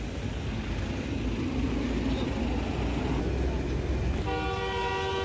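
Road traffic running by with a low rumble, and a vehicle horn sounding one steady held note near the end.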